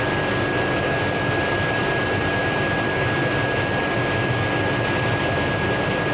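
Steady background hiss with a thin steady high tone running under it and no distinct handling sounds.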